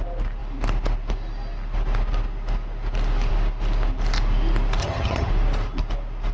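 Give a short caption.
Clay being crunched and squeezed in the hands close to the microphone: a stream of irregular, crisp crackles.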